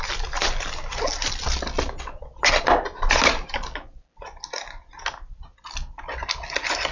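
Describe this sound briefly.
Trading-card packs and their box being torn open and crinkled by hand: spells of crackly wrapper rustling and tearing, with sharp clicks and taps as the packs and cards are handled.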